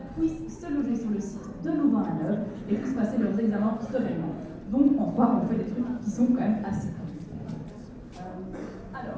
Centre, Ottignies-Louvain-la-Neuve, Belgique - Cactus Awakens
Students trade union presents their programm with a view to the future elections.
Ottignies-Louvain-la-Neuve, Belgium, 11 March 2016